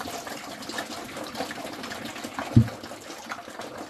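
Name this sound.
rain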